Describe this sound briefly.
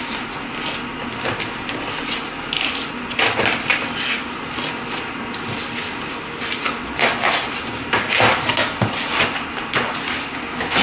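Paper sticker sheets being handled and sorted by hand: rustling and flicking of the sheets, with a few sharp taps and knocks scattered through.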